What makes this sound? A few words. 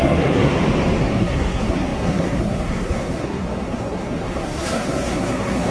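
ocean waves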